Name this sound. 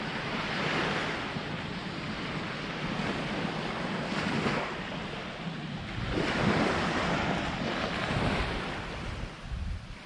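ocean waves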